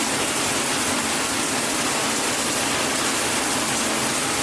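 Steady, even hiss of background noise with nothing else happening.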